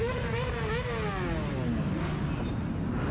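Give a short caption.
Motorcycle engine revved hard near the top of its range.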